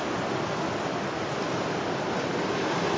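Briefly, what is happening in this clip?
Ocean surf breaking on a rocky shore after a storm.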